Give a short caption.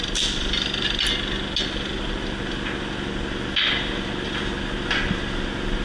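Sharp metal clanks and knocks, about six of them.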